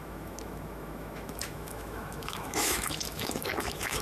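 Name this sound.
chewing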